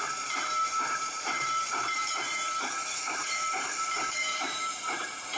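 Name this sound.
steam locomotive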